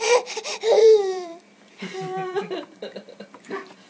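Baby laughing in quick, rhythmic bursts, ending about one and a half seconds in with a long falling note; a shorter squeal follows, then quiet.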